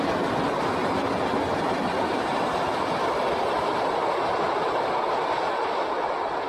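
Intermodal container freight train's wagons rolling past on the rails, a steady wheel-on-rail noise that begins to fade slightly near the end as the last wagons move away.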